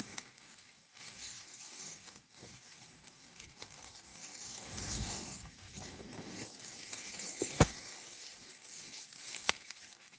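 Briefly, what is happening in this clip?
Close-up rustling of wild garlic leaves and stems being handled and picked, with a few sharp snaps as stems break.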